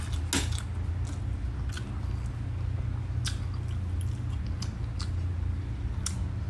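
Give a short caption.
A person chewing and crunching mouthfuls of crispy roast pork and rice, with scattered short mouth clicks over a steady low hum.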